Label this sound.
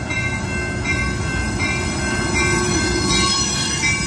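crossing bell, train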